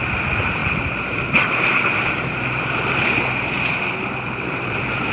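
Water rushing along the bow of a sailboat under way, with steady wind noise on the microphone. One short click a little under one and a half seconds in.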